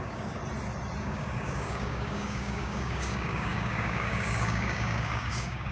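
An engine running steadily nearby: a constant low hum under an even hiss, with no change in speed.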